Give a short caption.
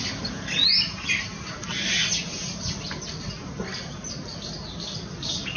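Jungle babblers calling: short, harsh chirps and squawks repeated irregularly.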